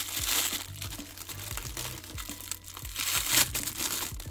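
Clear plastic wrap crinkling as it is peeled off a stack of washi tape rolls, in irregular crackles, loudest about three and a half seconds in.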